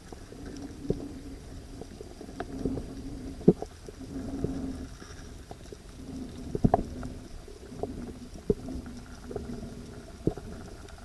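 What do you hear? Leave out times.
Muffled underwater sound through an action camera's waterproof housing: a low rumble of water with many scattered sharp knocks and clicks.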